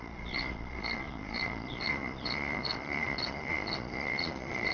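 Crickets chirping in an even rhythm, about two chirps a second, over faint steady background noise.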